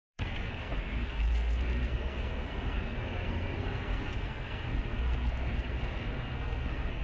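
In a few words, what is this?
car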